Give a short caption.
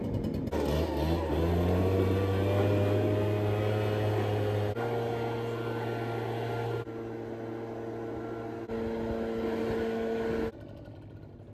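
Handheld blower running.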